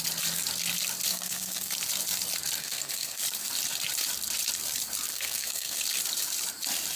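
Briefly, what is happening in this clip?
Water from a garden hose spraying and pattering onto wet grass, mud and dogs, with small splashes and clicks as the dogs snap at the spray and tread through puddles.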